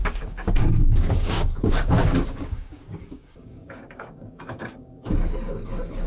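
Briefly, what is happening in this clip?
Clunks and knocks inside a JCB wheel loader's cab: the cab door and fittings being shut and handled.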